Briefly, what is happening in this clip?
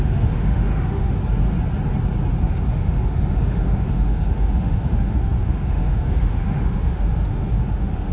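Steady rumble of a car driving along a road, heard inside the cabin: tyre and engine noise at an even speed.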